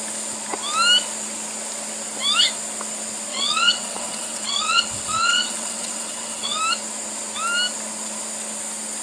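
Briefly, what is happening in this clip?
Long-tailed macaques calling.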